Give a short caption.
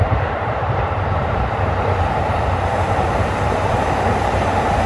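A green-striped JR commuter electric train running past close by on a curved viaduct.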